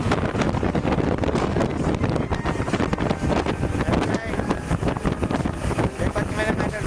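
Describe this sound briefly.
Motorboat running under way, with heavy wind buffeting the microphone throughout.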